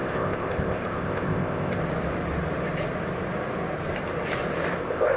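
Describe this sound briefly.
A spoon stirring chopped raw mango, spices and oil in a large metal plate, with a few faint clicks against the plate, over a steady background rumble.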